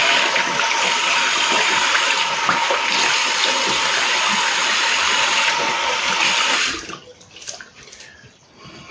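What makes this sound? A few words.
water tap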